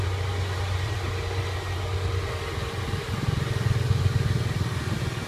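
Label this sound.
combine harvester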